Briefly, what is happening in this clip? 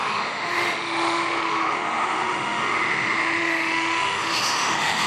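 Chrysler Valiant's 360 V8 held at high revs in a burnout, its rear tyres spinning. The engine note rises and falls over and over as the throttle is worked, with the rush of the tyres beneath it.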